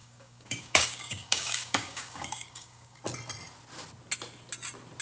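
Forks and spoons clinking and scraping against plates during a meal: an irregular scatter of sharp clinks, the loudest about a second in.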